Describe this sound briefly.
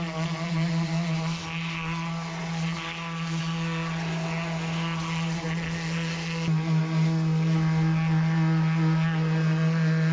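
Electric random orbital sander running steadily as it sands moss and grime off a utility box, its motor hum held level under the abrasive rubbing.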